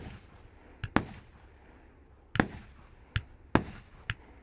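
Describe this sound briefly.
Fireworks display.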